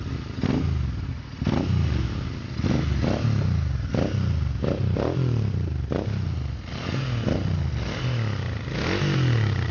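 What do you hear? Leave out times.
Royal Enfield Interceptor 650's 648 cc parallel-twin engine being revved in quick throttle blips, the exhaust note rising and falling over and over in close succession.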